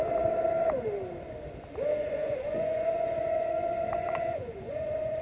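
Brushless electric motor of a Thunderbolt RC racing catamaran running at speed with a steady high whine. The whine falls away in pitch twice, about a second in and again near the end, and each time climbs back up to the same steady pitch.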